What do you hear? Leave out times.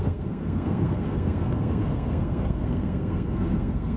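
Jet airliner's engines and cabin noise heard from a window seat as the plane rolls on the ground.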